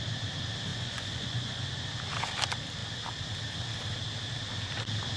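Steady high-pitched drone of insects, with a brief cluster of sharp clicks about two and a half seconds in.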